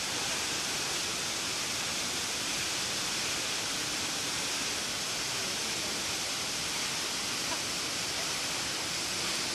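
Tall plunge waterfall rushing steadily: a constant, even rush of falling water with no change in level.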